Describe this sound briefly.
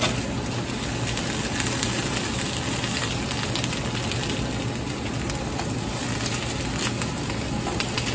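Aluminium foil crinkling and rustling, with scattered sharp clicks, as it is handled on a stovetop griddle.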